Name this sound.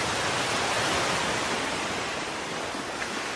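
noise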